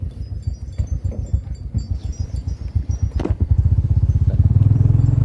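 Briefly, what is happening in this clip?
Low, uneven rumbling on the microphone.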